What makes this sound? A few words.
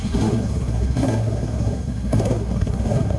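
motorcycle exhaust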